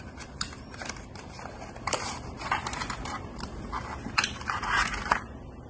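A fitness bracelet's cardboard box and plastic insert tray being handled and opened: scraping and rustling with several sharp clicks, stopping about five seconds in.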